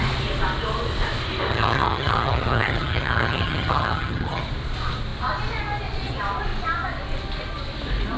Jinsha Township, Kinmen County - Walking in the alley
Walking in the alley, Traffic Sound, Small towns
福建省, Mainland - Taiwan Border, 3 November